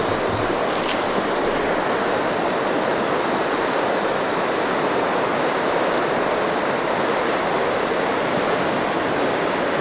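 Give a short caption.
River water rushing steadily through a rocky riffle. The Upper Sacramento is running high and fast after rain.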